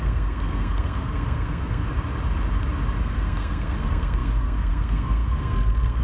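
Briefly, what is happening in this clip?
Car interior noise.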